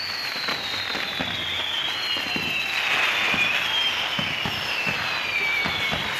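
Fireworks of a torito, a bull-shaped pyrotechnic frame, going off: several long whistles slide slowly down in pitch and overlap, over a hiss of sparks, with frequent sharp pops and crackles.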